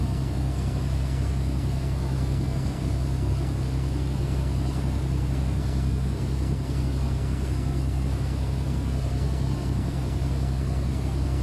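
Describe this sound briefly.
A boat's engine running steadily under way, a low, even drone, with the rush of water from the wake.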